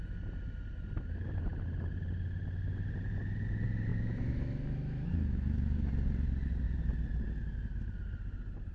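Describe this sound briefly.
Honda Africa Twin CRF1000's parallel-twin engine under way.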